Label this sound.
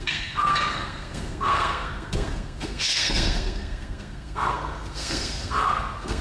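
jump landings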